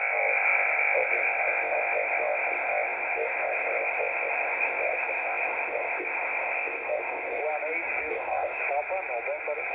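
Single-sideband voice received on the 17-metre band through a Xiegu X5105 transceiver's speaker: a narrow, muffled voice over steady hiss. It cuts in abruptly just after the start as the radio switches to receive and cuts off abruptly at the end as it goes back to transmit.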